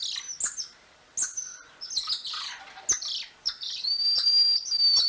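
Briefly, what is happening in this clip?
Golden lion tamarin calls: a quick run of high-pitched chirps and sharp clicks.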